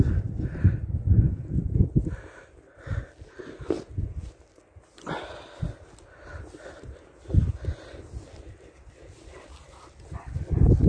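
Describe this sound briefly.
German Shepherd dogs panting close by during ball play.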